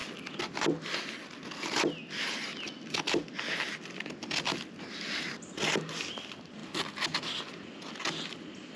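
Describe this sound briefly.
Kitchen knife cutting a raw potato on a paper plate.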